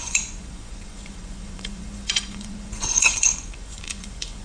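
Fingers taking pine nuts from a small glass jar and sprinkling them onto a salad: small clicks and light tinks of nuts against glass, in a few short clusters, the loudest group about three seconds in.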